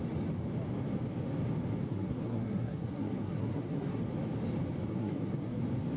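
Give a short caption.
Steady cabin noise of an Airbus airliner climbing after takeoff: jet engine drone and rushing air with a low hum.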